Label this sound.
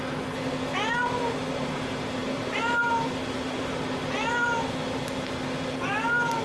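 cat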